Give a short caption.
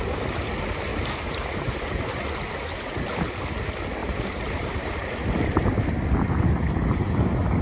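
A moving boat: wind buffeting the microphone over the rush of water along the hull, a steady noisy rumble with no clear engine tone.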